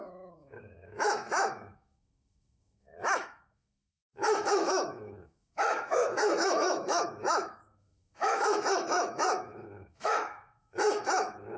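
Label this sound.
dog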